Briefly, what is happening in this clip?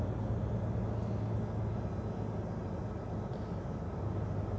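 Lorry's diesel engine and road noise heard from inside the cab while driving: a steady low drone.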